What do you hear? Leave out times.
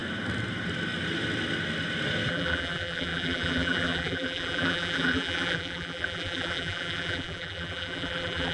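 Car driving along the road: steady tyre and road noise with the engine humming underneath, and wind buffeting the camera's microphone.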